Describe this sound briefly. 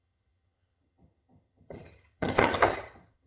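Metal clinks and scraping as a ball-bearing insert is turned and worked loose out of a steel flange bearing housing.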